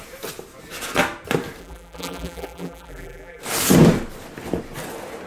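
A cardboard shipping case being handled and opened by hand: a few light knocks and scrapes on the cardboard, then a louder scrape and thud about four seconds in as a flap is pulled back.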